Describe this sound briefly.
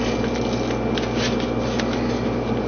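Hands lifting and turning over raw, seasoned steaks in a metal tray: soft rustles, wet squishes and light clicks against the tray.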